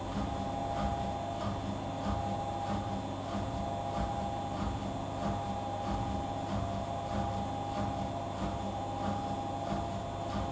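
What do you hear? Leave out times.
Gorenje WA65205 front-loading washing machine spinning a wet king-size duvet in its final spin.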